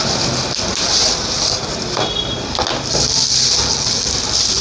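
Unboxing noises: a speaker being drawn out of its cardboard box in crinkly plastic wrapping, with a few sharp clicks and taps and a crinkling rustle of plastic that is loudest about three to four and a half seconds in.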